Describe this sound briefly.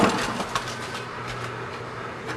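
Kitchen handling sounds as raw chicken breasts go onto an electric contact grill: a series of sharp knocks and clatters.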